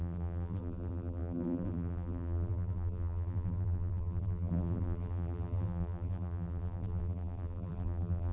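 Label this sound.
traffic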